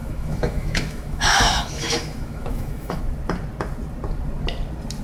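Wooden styluses tapping and scraping on cards laid on a glass tabletop: a scattered series of short clicks and taps, with one louder noisy scrape of about half a second near one and a half seconds in.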